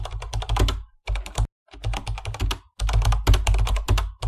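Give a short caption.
Fast typing on a laptop keyboard by fingers with long acrylic nails, keys clattering in quick runs broken by brief silent gaps.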